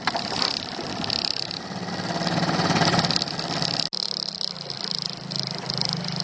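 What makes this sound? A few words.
outboard motor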